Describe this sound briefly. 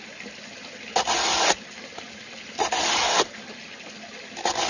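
A large knife slicing a banana stem into thin rounds.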